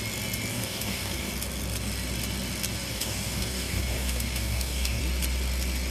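Stick (shielded metal arc) welding an inside corner joint on steel: the arc crackles and sputters steadily with a dense run of small pops, over a steady low hum.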